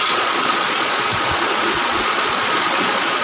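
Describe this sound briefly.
Plastic stick-lids snapping into a popsicle mould as they are pressed into place.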